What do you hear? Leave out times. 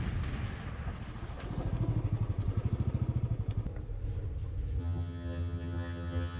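Royal Enfield motorcycle engine running steadily at low speed.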